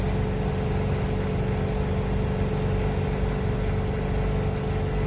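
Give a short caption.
Inside the cab of a 1988 International S1654 tow truck cruising at highway speed, its 7.3 IDI V8 diesel running steadily under load while towing a pickup, with road noise and a steady hum that does not change.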